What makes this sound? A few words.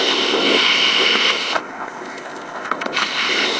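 camera zoom motor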